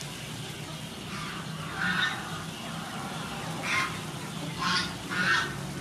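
Domestic waterfowl calling off-camera: four or five short calls, about a second apart, starting about one and a half seconds in.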